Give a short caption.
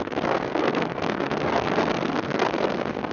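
Heavy wind rush buffeting the microphone of a motorcycle at riding speed, rising and falling in gusts.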